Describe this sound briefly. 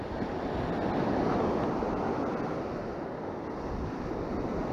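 Sea waves washing onto a sandy beach, with wind buffeting the microphone.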